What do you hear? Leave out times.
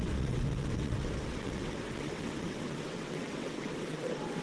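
Wind rushing over the microphone.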